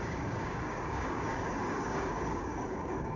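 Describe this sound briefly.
R68A subway train pulling out of the station and gathering speed past the platform.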